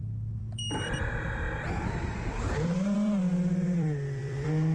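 Emax Hawk 5 quadcopter's brushless motors and propellers spinning up and lifting off, heard from the onboard camera. A brief high beep comes about a second in, then a whine whose pitch rises and falls with the throttle.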